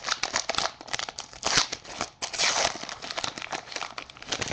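Foil trading-card pack wrapper crinkling as it is torn open and crumpled by hand, a dense run of crackles that stops about four and a half seconds in.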